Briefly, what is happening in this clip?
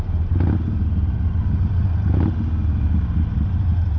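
Harley-Davidson motorcycle's V-twin engine under way.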